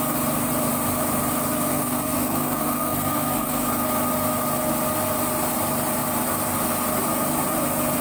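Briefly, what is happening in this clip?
MAXIS automatic carpet washing machine running steadily: an even motor hum with several steady tones and a high hiss over it.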